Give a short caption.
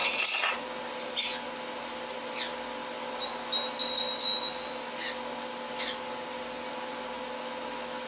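Steady electrical hum.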